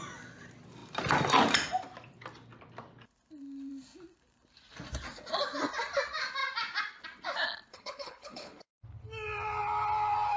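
People laughing hard for several seconds, the loudest stretch in the middle. Before it comes a loud, sudden noise; after it, a steady held sound.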